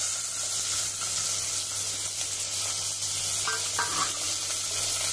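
Sliced onions, just tipped into hot ghee with whole spices, green chillies and garlic in a stainless steel pressure cooker, sizzling with a steady hiss.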